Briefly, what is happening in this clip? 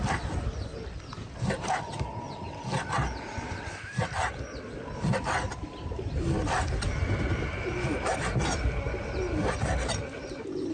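Pigeons cooing and birds chirping.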